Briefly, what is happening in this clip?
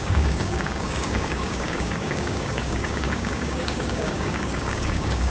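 Fish curry simmering in a steel pot on a gas burner: a faint steady bubbling with scattered small pops.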